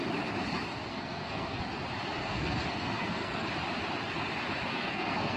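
Ocean surf breaking and washing up a sand beach: a steady rushing, with low wind rumble on the microphone.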